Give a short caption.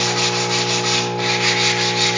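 Sandpaper rubbed by hand along the edge of a mahogany door, quick rhythmic back-and-forth scratching strokes that ease the sharp corner of the edge. A steady hum runs underneath.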